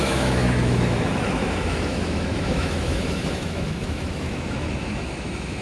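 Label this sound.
train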